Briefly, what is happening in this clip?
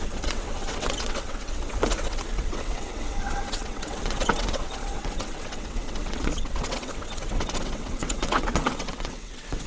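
Mountain bike riding over rocks and roots: a continuous rattle of the tyres and bike with many irregular sharp knocks, over a steady low rumble.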